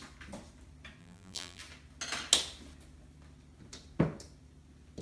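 A cat pawing at a glass-paned door, making irregular light taps and knocks on the glass and frame, with a duller knock about four seconds in.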